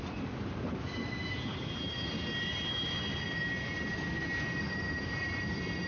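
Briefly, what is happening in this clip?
Norfolk Southern work train cars rolling past, with a steady rumble and the click of wheels over rail joints.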